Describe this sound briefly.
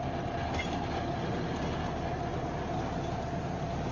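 80 hp Deutz-Fahr Agrolux 80 tractor running steadily under load while its PTO drives a rotary tiller through the soil.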